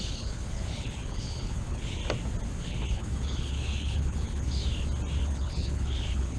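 Birds calling repeatedly, short high calls about one every half second to a second, with a low steady hum setting in about three seconds in.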